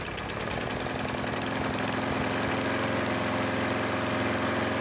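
Craftsman walk-behind lawn mower engine running steadily, its level climbing over the first two seconds and then holding even. It keeps running instead of dying, now that the loose carburetor mounting plate has been bolted down with thread locker.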